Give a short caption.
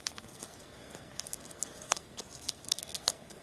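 A Garbage Pail Kids wax-paper trading card pack being torn open and crinkled by hand.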